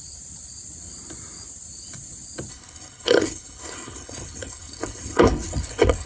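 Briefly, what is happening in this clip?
Crickets chirping steadily throughout, with scattered clicks and knocks of metal hardware as a round electrical bulkhead connector is handled and fitted onto threaded studs through a mounting plate.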